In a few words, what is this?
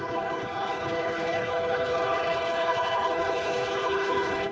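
train horn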